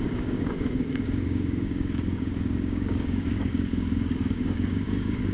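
BMW F800 ST's parallel-twin engine running steadily as the bike rides along, heard from on the bike.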